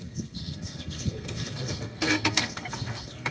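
Scattered clicks and clinks of metal hand tools, pliers and a gas torch, being handled at a freezer compressor's copper pipes, with a few sharper clicks about two and three seconds in. Birds chirp in the background.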